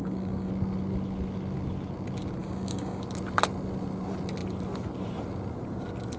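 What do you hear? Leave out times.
Two cats crunching dry kibble from plastic bowls: a run of small crisp crunches.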